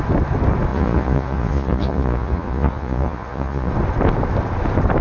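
Wind buffeting the microphone of a camera on a recumbent trike rolling along a paved road: a steady, rough low rumble.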